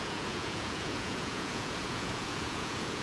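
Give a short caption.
Waterfall rushing steadily: a dense, unbroken sound of falling water with no change in level.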